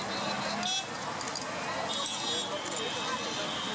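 Busy roadside ambience of traffic and background chatter, with a sharp clink about a second in and more metallic clinking in the middle as glasses and a hand lemon press are handled.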